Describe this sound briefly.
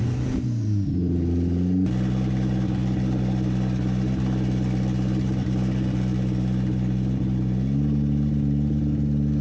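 Turbocharged built Nissan KA24 2.4-litre four-cylinder engine with a Pulsar PSR 3582 turbo, revving on a freshly finished build.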